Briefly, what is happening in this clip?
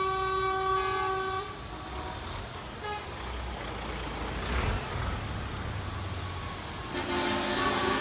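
Lorries rumbling slowly past in a convoy, with truck horns sounding.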